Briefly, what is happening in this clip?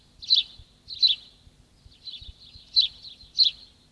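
Domestic pigeon cooing: about ten rolling coos, each rising and falling, with faint bird chirps behind.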